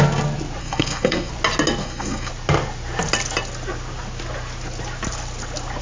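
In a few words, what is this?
dishes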